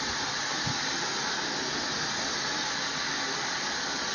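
Steady hiss of steam from standing steam locomotives, SECR C class No. 592 coupled with No. 263, with a single dull knock about a second in.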